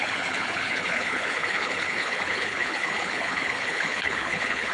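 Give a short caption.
Swollen river rushing loudly and steadily.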